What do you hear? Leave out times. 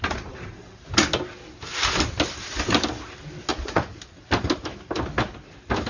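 Footsteps going down a flight of indoor stairs.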